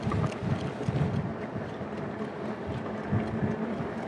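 Wind buffeting the microphone on a fat-tire e-bike pulling away in pedal-assist level 1, gusty and low, with a faint steady hum beneath.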